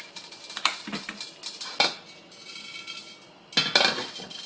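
Metal clanks and knocks on a stainless-steel wok, each ringing briefly: one about a second in, a sharper one at two seconds, and a louder cluster near four seconds.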